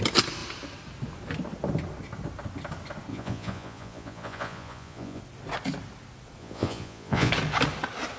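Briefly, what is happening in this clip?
Ratchet wrench clicking in quick runs while the side mirror's mounting screw is undone, with scraping and handling noise. Two heavy low thumps stand out.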